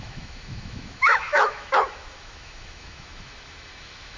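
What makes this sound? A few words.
dog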